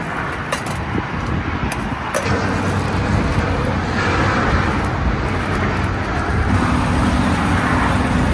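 A motor vehicle driving past, its engine hum and road noise swelling gradually over several seconds, with a light clink of metal cookware about two seconds in.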